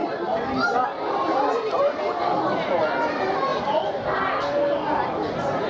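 Many voices at an outdoor football match chattering and calling out at once, overlapping so that no single speaker stands out.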